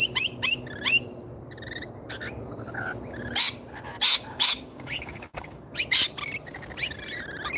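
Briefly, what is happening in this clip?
Rainbow lorikeets screeching and chattering in short, shrill calls that come in quick clusters throughout, some loud and some fainter, over a faint steady background.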